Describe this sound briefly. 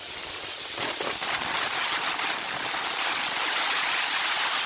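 Steam car-wash wand jetting steam in a steady hiss as it cleans a car.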